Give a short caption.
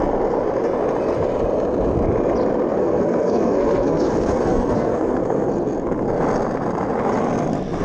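Skateboard wheels rolling over asphalt: a steady, gritty rumble with a few short knocks over bumps in the road.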